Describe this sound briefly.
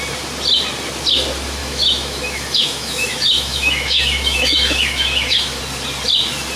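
Small wild songbirds chirping.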